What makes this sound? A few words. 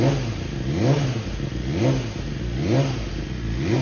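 motorcycle exhaust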